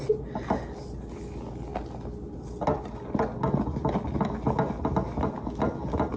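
A spoon stirring a thick dip of pumpkin and whipped topping in a glass mixing bowl: soft scraping, squishing and light knocks against the glass. A few faint clicks come at first, then from about three seconds in there are quick, irregular strokes, several a second.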